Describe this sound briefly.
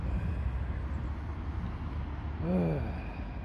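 Road traffic around a roundabout, a steady low rumble of passing cars.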